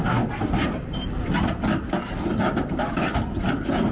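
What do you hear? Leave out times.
Hyundai 290LC-7 crawler excavator's diesel engine working hard as the machine tracks up onto a lowbed trailer.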